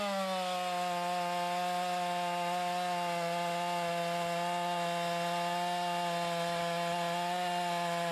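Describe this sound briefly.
Modified Husqvarna 390XP chainsaw (pop-up piston, advanced ignition timing, unlimited coil, modded muffler, unported cylinder) running flat out while cutting through a large log.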